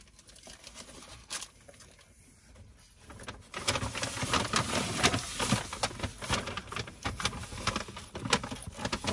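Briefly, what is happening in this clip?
People eating burgers: chewing and the crackle and crinkle of paper burger wrappers, in many small clicks.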